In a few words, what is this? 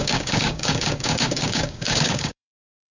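typewriter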